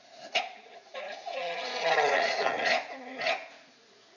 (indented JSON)
{
  "title": "Unearthly Sounds from a Workplace, Houston, Texas - Distressed!",
  "date": "2012-11-29 08:04:00",
  "description": "My wife recorded this on an Iphone 4s while working at her vet clinic. The sounds are that of an English Bulldog immediately after waking from a surgery performed to at least partially relieve a condition common to these dogs that constricts their airways. He was scared, on morphine and just had a breathing tube removed from his throat. The surgery was a success, although he will likely sound freakishly awful at all times for his entire life, as most bulldogs do.",
  "latitude": "29.72",
  "longitude": "-95.49",
  "altitude": "22",
  "timezone": "America/Chicago"
}